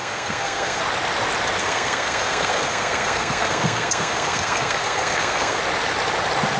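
Steady hiss of running water, fading in at the start, with one sharp drop-like tick about three and a half seconds in.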